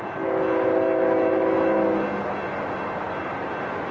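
Locomotive air horn of an approaching BNSF passenger train sounding one long chord of several notes, lasting about two seconds. Steady, even noise follows.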